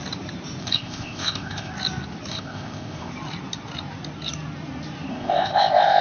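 Kitchen scissors snipping off the fins of a sole fish, a run of irregular sharp clicks. About five and a half seconds in, a rooster crows once, louder than the snipping, for about a second.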